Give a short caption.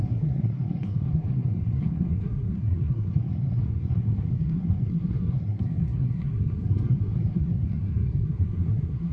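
Cabin noise inside a Boeing 777 on approach: the steady loud rumble of the twin jet engines and the airflow over the wing.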